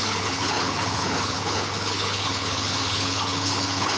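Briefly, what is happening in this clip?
JCB 205 tracked excavator's diesel engine running steadily under load, with scattered knocks and scrapes of the steel bucket in broken rock and concrete rubble.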